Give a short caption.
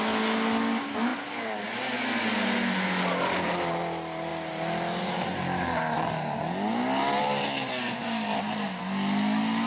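Alfa Romeo 33 race cars' flat-four boxer engines at high revs, pitch climbing and dropping again and again as the cars shift up through the gears. Several passes are cut together, each switching suddenly to a different car.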